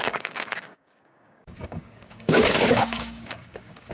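Cherry tomatoes bursting under a rolling car tyre, a dense crackle that stops about a second in. After a short silence, a loud crunch lasting about a second as the tyre flattens a wrapped cardboard gift box.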